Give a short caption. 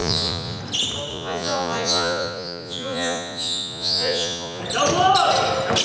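Basketball game in an echoing gym: a ball bouncing on the hardwood court and players calling and shouting.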